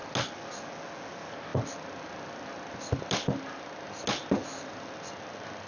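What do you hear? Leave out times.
Computer mouse button clicking.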